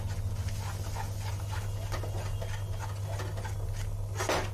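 Metal spoon scraping and knocking around a nonstick kadhai as thick besan and sugar-syrup paste is stirred fast, a few strokes a second over a steady low hum. One louder knock comes near the end.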